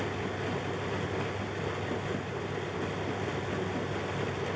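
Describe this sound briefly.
Philips SlimStar washing machine running with its back panel off: the motor drives the drum through the belt and pulley, giving a steady, loud mechanical running noise with a low hum and a light rattle.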